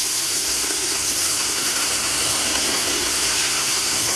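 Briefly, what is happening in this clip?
Small engine of a homemade band sawmill running steadily under load while the band blade saws lengthwise through a wooden beam, with an even hiss from the cut.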